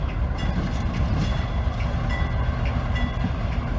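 Norfolk Southern GE B32-8 four-axle diesel locomotive running loud and close as it rolls past on yard track, its engine rumble mixed with the sound of its wheels on the rails.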